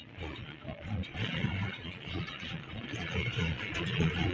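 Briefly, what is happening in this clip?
Farm tractor running and rattling as it drives over a rough dirt track, an uneven rumble with clattering.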